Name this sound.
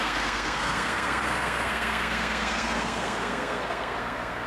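car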